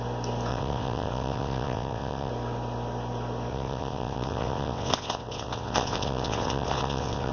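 Steady electrical mains hum, with a few brief rustles and clicks a little past the middle as a plastic bag of fish is handled in a cardboard shipping box.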